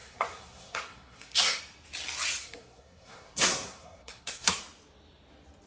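An opened metal Spam tin being handled, tipped and knocked upside down on a plastic cutting board to free the meat: a string of about eight separate clicks and knocks over five seconds, the loudest around three and a half seconds in.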